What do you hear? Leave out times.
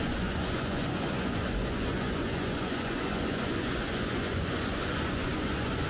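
Sea surf breaking and washing over shoreline rocks, a steady wash of water, with wind rumbling on the microphone.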